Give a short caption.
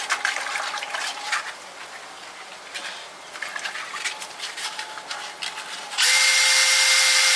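Cordless Makita drill running at a steady speed, spinning a Yamaha Axis 90 clutch pulley against hand-held sandpaper to sand scratches off its belt face: a steady whine with a sanding hiss.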